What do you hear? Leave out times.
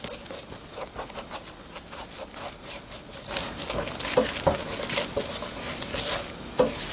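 Spatula stirring and scraping egg and shredded cabbage around a nonstick frying pan, with tapping strokes and light sizzling as the egg scrambles.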